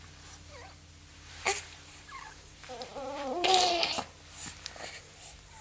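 A baby's short strained, whiny vocal sound lasting about a second, about three seconds in. It bends up and down in pitch and carries breathy noise. A single short click comes shortly before it.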